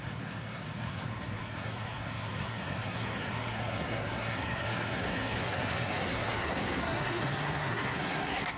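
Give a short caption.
Allis-Chalmers Model B tractor's four-cylinder engine running under load as it pulls a mounted plough through stubble.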